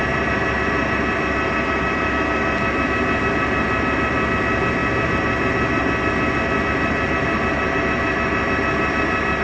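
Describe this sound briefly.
Jet airliner engines running: a steady drone with several high, fixed whining tones over it.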